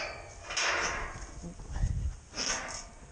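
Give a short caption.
A metal farm field gate clanking a few times.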